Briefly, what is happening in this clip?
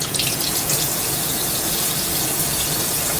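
Kitchen tap running into a sink as raw chicken pieces are rinsed by hand under the stream.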